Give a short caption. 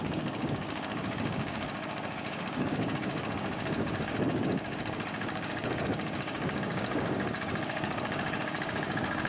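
Single-cylinder diesel engine of a walk-behind hand tractor running steadily under load while tilling a flooded rice paddy, a fast, even knocking beat.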